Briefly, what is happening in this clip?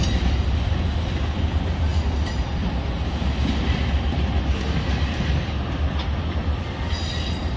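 Double-deck Amtrak Superliner passenger cars rolling slowly past on the rails, with a steady low rumble of wheels on track.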